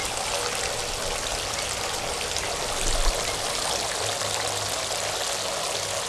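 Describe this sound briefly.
A stream running steadily.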